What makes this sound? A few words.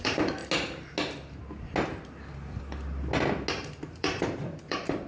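whisk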